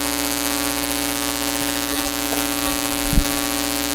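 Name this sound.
mains hum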